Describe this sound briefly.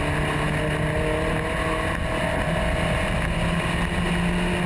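SCCA Spec Racer Ford's engine at racing speed, heard from the car's own bodywork.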